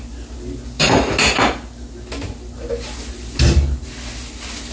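Dishes and cutlery being handled on a kitchen counter: a quick cluster of clinks about a second in, then a single louder knock, like a plate set down, a little past halfway.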